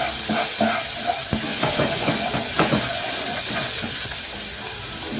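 Garlic, chili flakes and paprika sizzling in hot olive oil in a pot, a steady hiss, while a wooden spoon stirs and scrapes the bottom with many small knocks. There is one sharper knock near the end.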